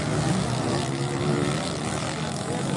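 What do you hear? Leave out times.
Racing motorcycle engines running and revving, with people's voices mixed in.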